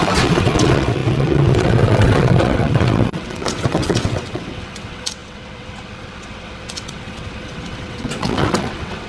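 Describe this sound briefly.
Heil Formula 5000 rear-loader garbage truck on a 1980s Peterbilt 310 chassis running its packer cycle. The truck's engine gives a steady drone with a high whine, broken by sharp clanks of carts and metal.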